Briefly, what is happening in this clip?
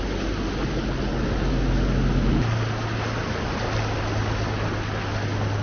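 Steady rush of a river flowing over rocks.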